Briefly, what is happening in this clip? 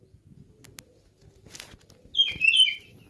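Oriental magpie-robin (kacer) calling.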